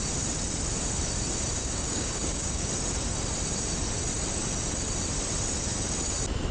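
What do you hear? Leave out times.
Steady high-pitched chorus of rainforest insects over the constant hiss and low rumble of a trail camera's microphone.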